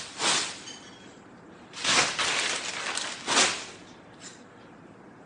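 Rustling handling noises as clothes and packages are moved about, in three short bursts: about half a second in, around two seconds in, and about three and a half seconds in, then quiet room background.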